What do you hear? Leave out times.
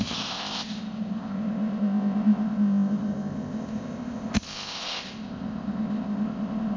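Wire-feed (MIG) welder laying short stitch welds on 1/4-inch steel flat bar.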